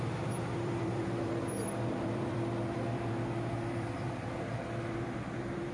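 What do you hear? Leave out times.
A vehicle engine running close by: a steady, loud hum that holds one pitch throughout.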